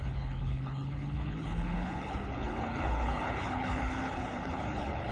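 Car engine held at high revs while the car spins its tyres in a burnout or donut. The engine note slowly climbs, then drops back near the end, over a steady rush of noise.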